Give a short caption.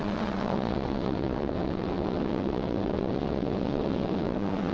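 Yamaha GP1800R SVHO jet ski's supercharged four-cylinder engine running at a steady cruising speed.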